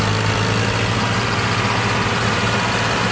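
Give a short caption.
Farmtrac tractor's diesel engine running steadily as the tractor drives along, a low even drone.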